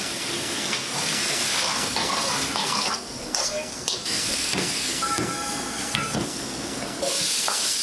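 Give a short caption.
Food sizzling hard in a wok over a gas burner, with an iron ladle stirring and clanking against the wok.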